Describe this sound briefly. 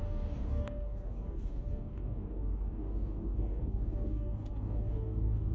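Road noise inside a moving car's cabin: a steady low rumble of engine and tyres.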